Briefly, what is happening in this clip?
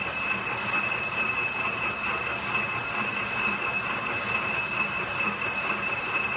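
CS-C automatic barbed wire making machine running: a steady mechanical clatter with a constant high-pitched whine.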